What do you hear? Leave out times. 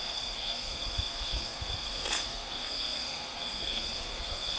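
Steady insect chorus: two high, even drones at slightly different pitches.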